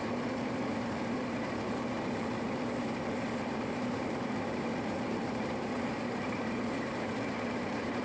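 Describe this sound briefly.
A Clausing metal lathe running steadily with its spindle in reverse and the gear train engaged for thread cutting, as a single-point tool takes passes on aluminum stock.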